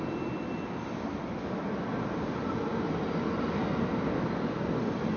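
R68 subway train approaching through the tunnel into the station: a steady low rumble that grows louder as it nears.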